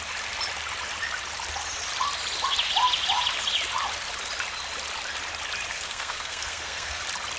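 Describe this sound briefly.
A river or stream flowing steadily, with birds calling over it.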